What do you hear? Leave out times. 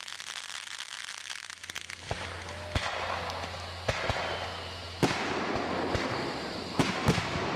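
Consumer fireworks.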